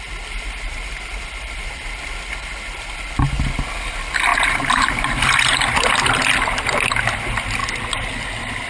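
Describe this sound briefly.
Stream water rushing and gurgling over rocks, heard right at the water's surface.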